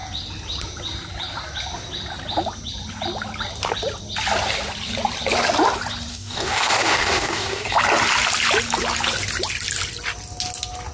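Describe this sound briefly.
Splashing and sloshing in shallow pond water, coming in several bursts, from someone wading through it.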